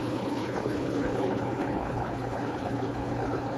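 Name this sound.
exhaust fan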